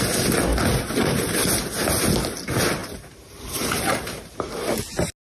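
Handling noise of a fabric travel bag being packed: a run of short rustles and knocks. It cuts off abruptly about five seconds in.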